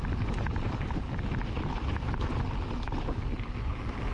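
Wind rumbling across the camera microphone as an electric mountain bike rides a trail, with scattered clicks and rattles from the bike over rough ground.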